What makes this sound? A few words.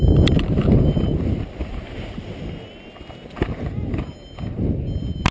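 wind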